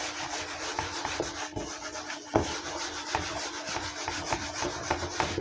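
A hand-held eraser rubbing back and forth across a whiteboard, a continuous scrubbing made of many quick short strokes, with one sharper knock about two seconds in.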